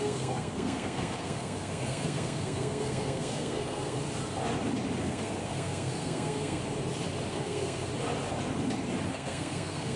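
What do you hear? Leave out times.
CMD 540 automatic case-making machine running: a steady mechanical hum and rumble with a low drone underneath.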